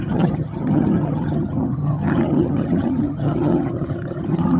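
Several lions fighting, roaring over one another without a break, with one pitched cry rising and falling about two seconds in.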